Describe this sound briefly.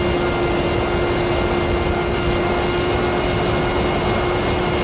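Brushless electric motor and propeller of a small FPV flying wing whining in flight, heard on board over a steady rush of wind.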